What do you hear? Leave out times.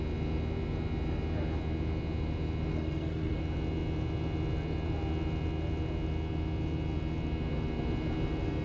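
Steady cabin noise of a Boeing 737-800 in flight, heard at a window seat over the wing: the low drone of its CFM56 turbofan engines and airflow.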